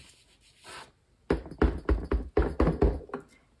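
A clear acrylic stamp block with a cling stamp knocking down on the work surface about eight times in quick succession over two seconds, starting about one and a half seconds in.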